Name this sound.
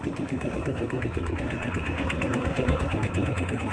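boat engine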